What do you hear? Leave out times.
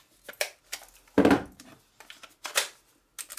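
Plastic cordless-tool battery packs and a charger being handled on a rubber-matted workbench: a pack is unlatched from a drill and slotted onto its charger. The sound is a scattered series of clicks, knocks and short scrapes, with a couple of quiet pauses.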